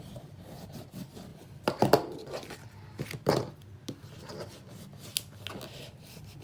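A bone folder rubbing back and forth over cardstock, pressing a taped paper layer flat onto a kraft card pocket. Louder knocks and rustles of the card being handled come about one and a half seconds in and again about three seconds in.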